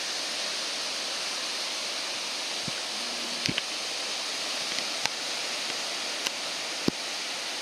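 Ocean surf washing and breaking steadily, with a few sharp clicks scattered through the middle.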